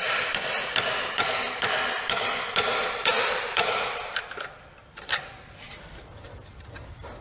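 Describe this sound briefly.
A hammer striking a steel tube slipped over a knife tang, driving a stack of wet leather washers down tight.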